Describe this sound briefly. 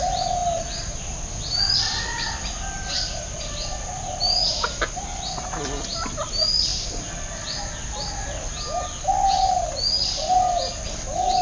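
Birds calling.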